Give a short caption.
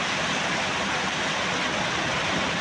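Waterfall: a sheet of water pouring into a foaming pool, a steady, unbroken rush of splashing water.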